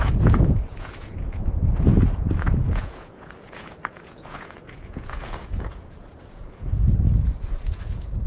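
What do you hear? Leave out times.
Footsteps crunching on gravel and dirt ground, with scattered short clicks.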